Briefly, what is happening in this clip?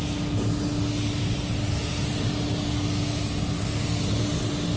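Compressed-air spray gun hissing steadily as it lays the final, slightly heavier coat of Lechler Green Tech primer-filler on a car fender, with a steady low hum underneath.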